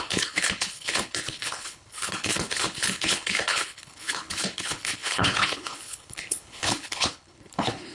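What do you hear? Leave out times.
Oracle cards being handled out of view as the next card is drawn: a run of quick, crisp clicks and flicks of card stock.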